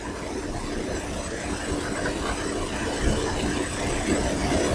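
Steady low background hum and rumble with one constant tone, a machine-like room noise between spoken lines.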